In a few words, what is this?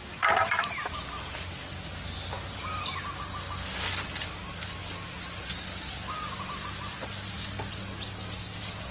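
insects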